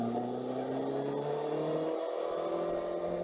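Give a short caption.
Motorcycle engine accelerating, its pitch climbing.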